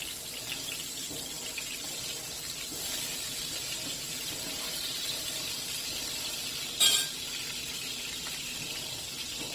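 Pollock fillets sizzling steadily as they brown in hot olive oil in a frying pan, with one sharp knock about seven seconds in.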